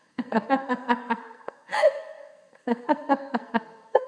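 A woman's fit of laughter: two runs of quick pulses with a sharp, gasping in-breath between them about two seconds in.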